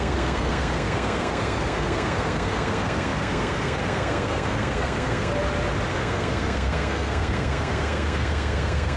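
A steady, even hiss of outdoor noise, with a low rumble coming up under it about seven seconds in.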